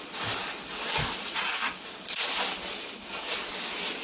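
Thin plastic produce bag rustling and crinkling in several short crackles as a pear is worked out of it by hand, the loudest a little past two seconds in.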